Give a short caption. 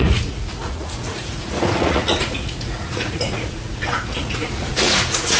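Close-miked chewing of a mouthful of cheeseburger, with wet mouth clicks.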